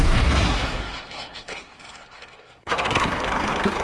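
A loud crash as a toy steam locomotive and its tender tumble off the track into a pit, fading over about a second. Near the end, a steady engine-like running sound with a fast regular pulse starts abruptly.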